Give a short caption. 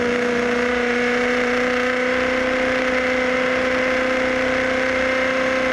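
Tamiya radio-controlled buggy's electric motor and gears whining steadily as it cruises. The pitch creeps up slightly.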